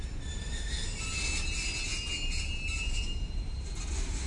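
Goods train's covered wagons rolling past on the rails, a steady low rumble of wheels, with a high metallic wheel squeal joining about a second in and fading out near four seconds.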